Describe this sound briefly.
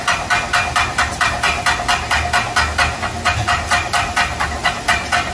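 Chef's knife slicing rolled-up basil leaves into fine strips on a wooden cutting board.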